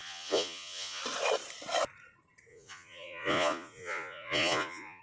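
Metal spatula scraping the hot coconut and date-jaggery filling around an aluminium karai. It cuts off, then three sharp knocks about a second apart as the spatula is tapped against the steel bowl the filling goes into.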